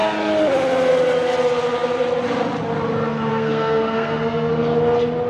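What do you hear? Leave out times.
Race car engine at high revs, from a Red Bull Formula One recording.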